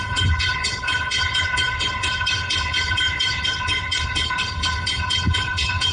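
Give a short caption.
Railroad grade-crossing warning bell ringing in a fast, steady rhythm of metallic strokes, the sign that the crossing is activated for an approaching train.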